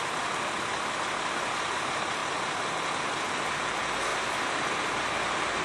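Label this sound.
traffic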